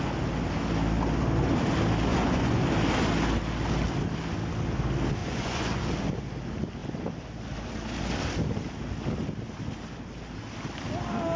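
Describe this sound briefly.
Water rushing and splashing along a sailboat's hull at the bow, with wind buffeting the microphone and a faint steady low hum underneath.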